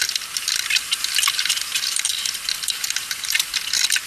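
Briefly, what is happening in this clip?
Small metal parts of a Stanley Bailey No.5 hand plane clicking and clinking as they are handled and screwed back together, with a screwdriver turning the screws.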